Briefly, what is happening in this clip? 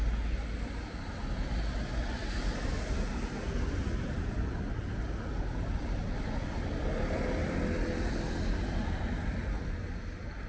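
Street traffic on wet cobblestones: car tyres hissing over the rain-soaked road, with a steady low rumble underneath.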